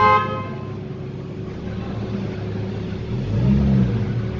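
A short car horn toot just after the start, the loudest sound. Under it the Ford Mustang's engine runs at low speed as the car creeps forward, picking up briefly about three and a half seconds in.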